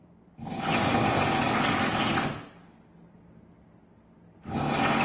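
A sleeping man snoring loudly: two long, rattling snores of about two seconds each, some four seconds apart, with quiet breathing between.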